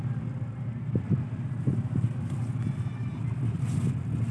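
Steady low rumble of ship engines running, with irregular short bumps on top.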